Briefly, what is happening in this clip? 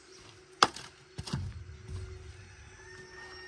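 Sharp knocks and a short clatter from handling at a utility trailer with wooden side boards.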